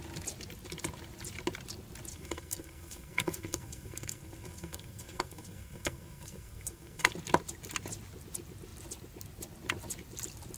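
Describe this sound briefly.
Scattered light clicks, taps and rustles from a fishing handline, its hooks and a freshly caught round scad being handled in a small outrigger boat.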